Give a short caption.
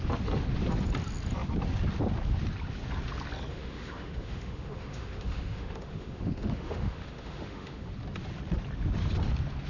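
Wind buffeting the microphone, with water lapping around a fishing kayak and scattered short knocks and rattles of gear being handled.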